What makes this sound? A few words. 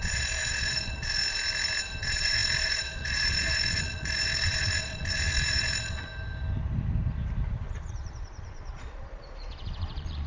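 alarm bell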